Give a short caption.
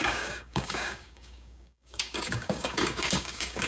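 Self-adhesive contact paper being handled and its backing peeled off: irregular quick crackles and rustles.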